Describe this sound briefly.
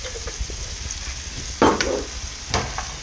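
Shrimp and capers sizzling in a skillet as they are stirred.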